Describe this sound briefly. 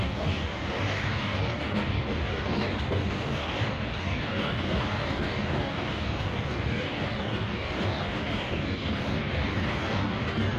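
Freight train of covered cement hopper wagons rolling past, with a steady rumble of steel wheels on the rails and irregular clacking as the wheels pass over the track.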